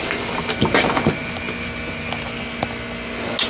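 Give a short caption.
Handling noise of a new 12-volt air compressor being unpacked: rustling packing material and a few light knocks.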